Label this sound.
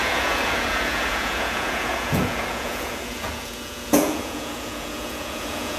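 jig borer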